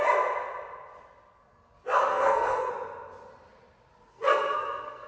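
A dog barking three times, about two seconds apart. Each bark is loud and sudden, with a long echo in a tiled kennel run.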